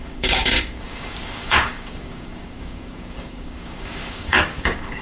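Kitchen utensils knocking against dishes and cookware: a quick cluster of taps, one sharp clink, then two more taps near the end.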